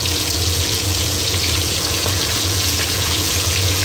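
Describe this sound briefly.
Turmeric-coated mullet pieces frying in hot oil in an aluminium kadai: a steady, dense sizzle with a few small pops.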